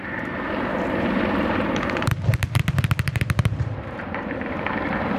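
Rapid string of airshow pyrotechnic charges going off along the airfield, simulating an Apache's cannon strikes on a ground target: about ten sharp bangs a second for about a second and a half, starting a little over two seconds in.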